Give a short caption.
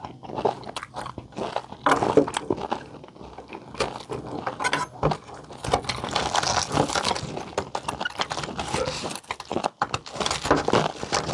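Close-miked chewing and crunching of crispy pata (deep-fried pork knuckle), with many sharp crackles. Later a serrated knife saws and cracks through the pork's crisp skin.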